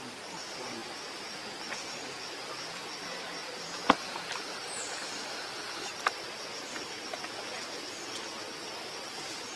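Steady high-pitched drone of insects, with two sharp clicks about three and a half and six seconds in.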